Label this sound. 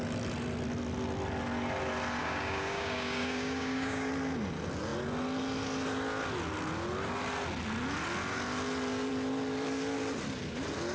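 truck engine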